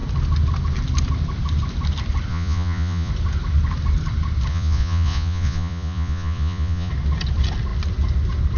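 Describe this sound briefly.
Gray squirrels scrabbling on wooden table boards and at a seed basket.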